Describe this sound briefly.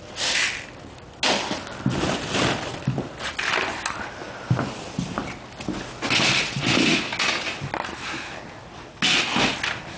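Scoopfuls of grain feed being dug out of a sack and poured into plastic buckets.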